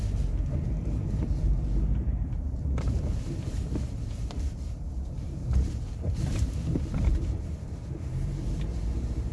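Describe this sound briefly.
Ford Ranger Wildtrak pickup driving, its engine and road rumble heard from inside the cabin, with the engine note rising and falling with speed.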